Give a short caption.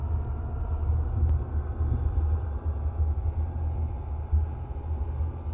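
G-scale garden railway snowplow train running along the track and pushing through snow, heard from a camera riding on it.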